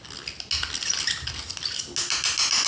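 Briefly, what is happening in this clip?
Metal fork scraping and breaking up pressed eyeshadow in its small plastic pan.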